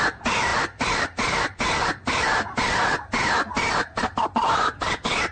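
White-breasted waterhen calling: a loud series of harsh, croaking 'wak' notes, about two a second, coming faster and choppier near the end.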